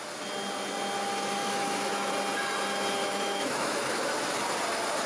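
CNC router's stepper motors whining at a steady pitch as the spindle head is jogged along its axis, cutting off after about three seconds. A steady hiss runs underneath throughout.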